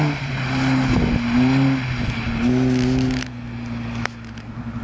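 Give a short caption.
Volvo 740's engine revving up and down as the car is driven hard over slush and mud, its pitch rising and falling again and again.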